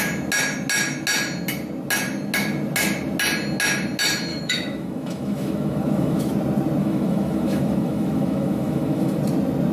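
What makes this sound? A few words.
hammer on anvil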